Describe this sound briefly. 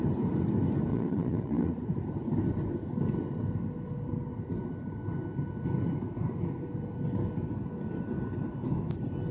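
Steady cabin noise of a jet airliner during descent: a low rumble of engines and rushing air.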